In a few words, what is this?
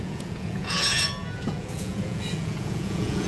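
wire coil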